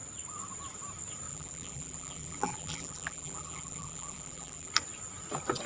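Riverbank ambience: a steady high-pitched insect drone, typical of crickets or cicadas, with faint bird calls early on. A few light clicks come about two and a half and four and a half seconds in as a caught prawn is handled in the boat.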